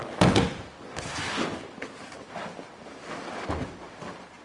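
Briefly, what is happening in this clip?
Two grapplers' cotton gis rustling and bodies shifting on the mats.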